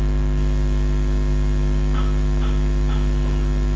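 Steady electrical mains hum in the recording, a low drone with a ladder of overtones. A few faint, brief soft sounds come through it around the middle.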